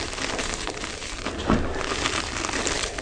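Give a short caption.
Dyed gym chalk being squeezed and crushed by hand: irregular crunching and powdery crumbling.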